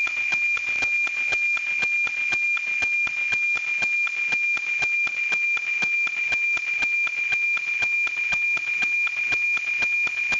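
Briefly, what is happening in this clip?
NOAA-19 weather satellite's APT image signal, FM-demodulated by an RTL-SDR receiver.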